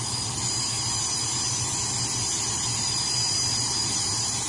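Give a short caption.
BAE Hawk jet's engine running steadily, a high whine of several steady tones over a low rumble.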